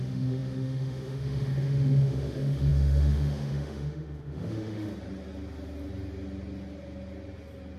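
Low engine rumble of a motor vehicle, swelling to its loudest about one and a half to two and a half seconds in and then easing off.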